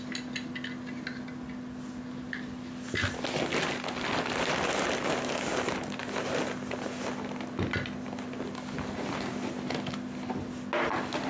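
Plastic packaging crinkling as it is handled for a few seconds, then several sharp knocks and clinks of hard parts being set down.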